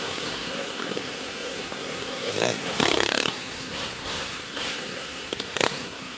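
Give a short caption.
Yamaha Raptor 700R ATV's single-cylinder engine with a Monster aftermarket exhaust running under the rider on a dirt trail, its pitch rising and falling repeatedly as the throttle is worked. Short sharp knocks come through here and there.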